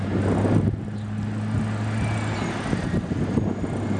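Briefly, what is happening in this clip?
Pacific P16 off-road logging truck's Caterpillar C15 diesel engine pulling a long train of log trailers.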